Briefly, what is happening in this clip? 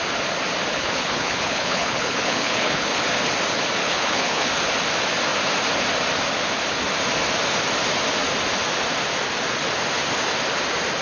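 River in flood rushing and churning below: a steady, even rush of fast-moving water.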